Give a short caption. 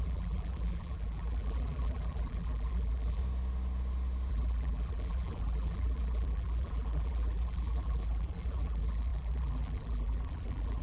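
Piper PA-28-140 Cherokee's four-cylinder Lycoming O-320 engine and propeller droning steadily in cruise, heard inside the cockpit.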